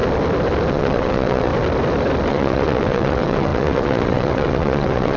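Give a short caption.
Light single-engine propeller aircraft in flight, its engine and propeller running loud and steady without change, heard from a camera mounted outside on the airframe.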